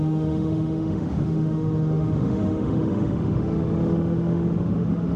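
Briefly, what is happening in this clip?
Nissan Micra's engine running at a steady moderate speed.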